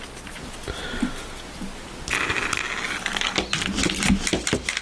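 Handling noise on a workbench: a few faint clicks, then from about two seconds in a busy run of sharp clicks and rustling as small parts, a wheel and collars for a wire landing gear, are handled and set down on a cutting mat.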